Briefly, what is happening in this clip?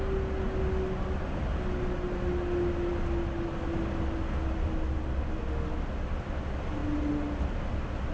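Yurikamome rubber-tyred automated guideway train running on its elevated track, heard from inside the car.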